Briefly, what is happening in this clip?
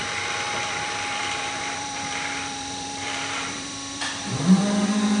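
Clark EM-15 electric forklift working: a steady hum with a light hiss as the raised forks come down.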